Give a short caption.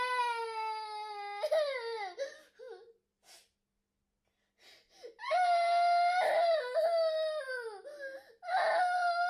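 A baby crying in long wails that fall in pitch at their ends.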